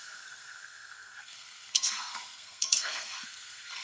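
Chicken and masala sizzling in hot oil in a metal kadai, while the meat is fried down (kosha). A metal spatula scrapes and stirs through the pan in sharp strokes about two and three seconds in.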